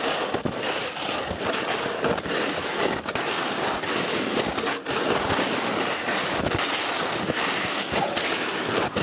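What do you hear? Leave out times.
Skis crunching and swishing through snow, with twigs and branches crackling and scraping as they are pushed through.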